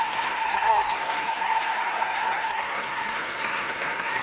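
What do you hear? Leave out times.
Large audience applauding steadily.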